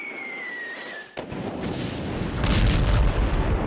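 The descending whistle of a falling aerial bomb, cut off by a sharp blast about one and a half seconds in, then heavy explosions with a deep rumble that grows loudest near the end.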